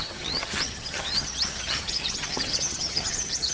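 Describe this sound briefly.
Forest birds chirping.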